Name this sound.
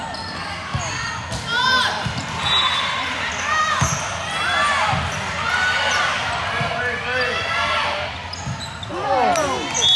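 referee whistle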